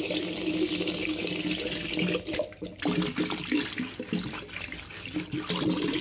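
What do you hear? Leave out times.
Tap water running into a ceramic wash basin and splashing at the drain while a scrub pad rubs the bowl.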